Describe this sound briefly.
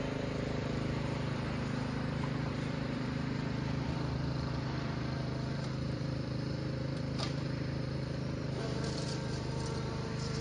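Riding lawn tractor engine running steadily while towing a dethatcher across the lawn.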